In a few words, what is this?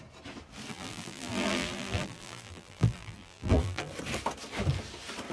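knocking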